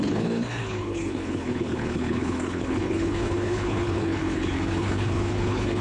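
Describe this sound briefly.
KTM two-stroke dirt bike engine under way on a snowy trail, its pitch rising and falling as the throttle is worked on and off.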